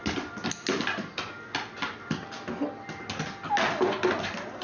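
Irregular clicks and taps from a border collie's claws and paws on a hardwood floor and a plastic tray stacked with books as she steps and fidgets on it.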